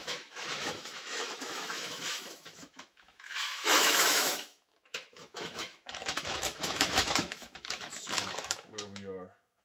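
Mylar bag crinkling and rustling as it is gathered and pushed down inside a plastic bucket, with a loud burst of crinkling about four seconds in.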